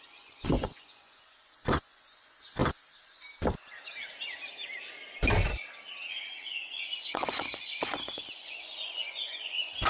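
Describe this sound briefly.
Short, sharp knocks and clacks, about nine in all, as small concrete beams and miniature clay bricks are set down and pressed by hand. Birds chirp steadily behind them.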